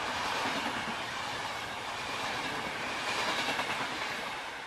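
Passenger coaches of a train passing close by at speed: the wheels rumble and clatter over the rail joints. The noise is loud, swells again about three and a half seconds in, and begins to fade near the end.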